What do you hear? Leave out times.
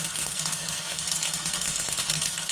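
MMA (stick) arc welding at about 110 amps, the arc crackling and sizzling steadily as weld is laid on a worn steel shaft to build it up for machining back to fit its bush. A steady low hum runs underneath.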